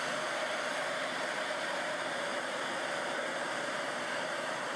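Hand-held propane torch burning with a steady hiss as its flame plays on a thin heat-resistant sheet.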